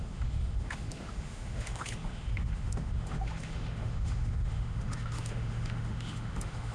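Small water splashes and drips around a canoe on the water, many short irregular ticks over a steady low rumble.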